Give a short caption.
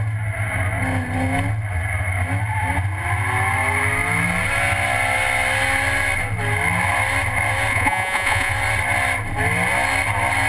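BMW drift car's engine heard from inside the cabin, revving up and down repeatedly as the car slides through corners.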